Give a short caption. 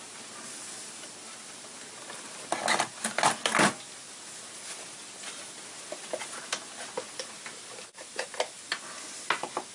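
Handling noise of test gear and a small metal instrument box on a workbench.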